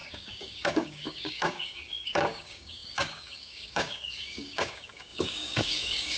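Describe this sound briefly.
Irregular sharp chops and knocks on bamboo, struck many times at an uneven pace.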